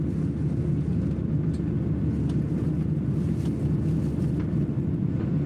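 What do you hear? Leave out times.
Cabin noise of a Boeing 737-800 in its climb after takeoff: the steady roar of its CFM56 engines and the airflow, heard from a window seat over the wing.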